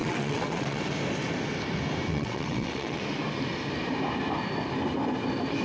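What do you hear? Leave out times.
A passenger train passing close by, its wagons' wheels clattering over the rails, with a faint squeal from the wheels.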